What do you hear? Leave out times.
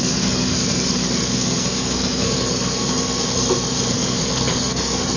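Steady, unbroken drone of heavy machinery: a Nippon DHP80 pile driver rig and an Ingersoll Rand portable air compressor running together, with no separate hammer blows.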